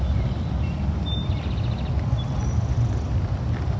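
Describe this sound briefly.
Outdoor garden ambience: a steady low rumble.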